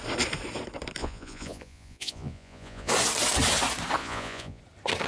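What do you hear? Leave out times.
A car tyre rolling over and crushing one row of objects after another, plastic toys and drink bottles among them.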